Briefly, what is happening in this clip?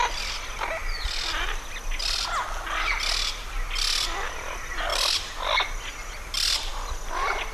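Several blue-fronted amazon parrots calling: short calls repeated at irregular intervals.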